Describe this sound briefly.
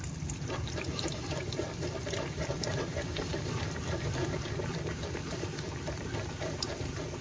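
Hot oil sizzling steadily around a stuffed pizzella (a folded pocket of pizza dough) frying in a small pan, with many small crackling pops.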